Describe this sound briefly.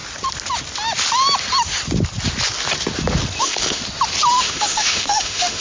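Young Labrador puppies whimpering in short, high whines that rise and fall, in two bouts.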